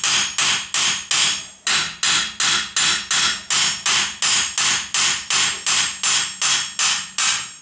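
Hammer striking a rusted front wheel hub assembly on a 2006 VW Golf in quick, even blows, about three a second, with a metallic ring, knocking the hub loose by working one side and then the other. There is a short break about one and a half seconds in, and the blows stop shortly before the end.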